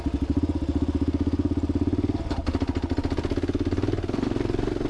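Kawasaki KLR650's single-cylinder four-stroke engine running at low trail speed, its firing pulses heard as a rapid, even thumping. There is one sharp knock about two and a half seconds in.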